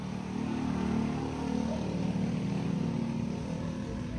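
A motor vehicle's engine running as it passes by, swelling about half a second in and fading near the end.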